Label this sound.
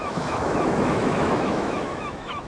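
surf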